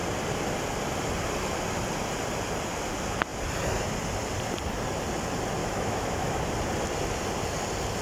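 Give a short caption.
Mediterranean surf breaking and washing up a sandy beach, a steady rush of waves with some wind on the microphone.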